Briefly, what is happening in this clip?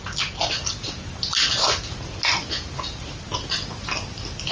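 Close-up eating sounds of a person eating rice and fish curry by hand: irregular wet chewing and lip-smacking clicks.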